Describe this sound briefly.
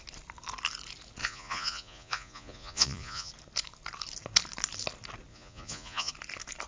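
Mouth sounds of someone chewing soft wurstel (frankfurter sausage), with many small sharp clicks throughout.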